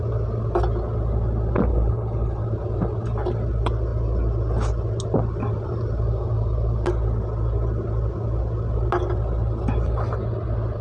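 Aluminium soda can being drunk from and handled: several short, sharp clicks and taps, spread irregularly, over a steady background hum.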